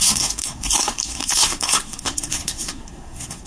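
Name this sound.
foil wrapper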